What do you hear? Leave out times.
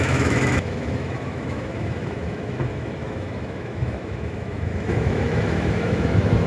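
Street traffic noise with a vehicle engine running close by.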